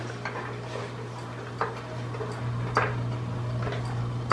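A handful of sparse, light metallic clicks and taps as a tubular rear subframe on a jack is worked into place under the car, the loudest near the end, over a steady low hum.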